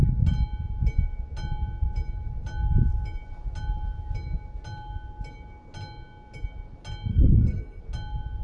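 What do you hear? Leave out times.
AŽD 71 level-crossing warning bell ringing in quick, even strokes while the red warning light flashes, signalling that the crossing is closed.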